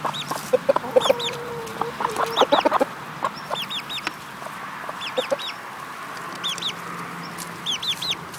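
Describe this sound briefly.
Hens clucking in short runs of quick, low clucks.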